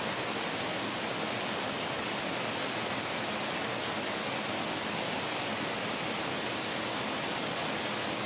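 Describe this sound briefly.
The Black Linn waterfall on the River Braan: white water pouring over rocks in a steady, unchanging rush.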